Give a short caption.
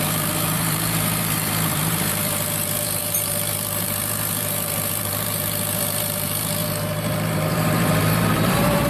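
Tractor engine running steadily under load, driving a PTO-shaft snow blower whose auger is chewing through deep, heavy snow.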